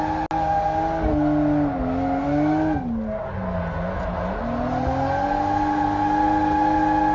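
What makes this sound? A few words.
car engine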